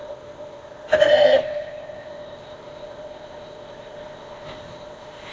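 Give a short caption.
Rebuilt Bulleid West Country class steam locomotive 34046 'Braunton' gives one short whistle.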